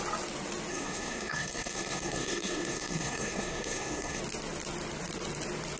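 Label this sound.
frying pan stirring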